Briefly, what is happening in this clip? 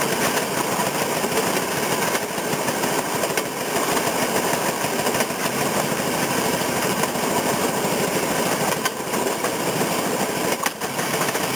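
Railroad motorcar (speeder) engine running steadily at cruising speed, a rapid putt-putt of exhaust firing.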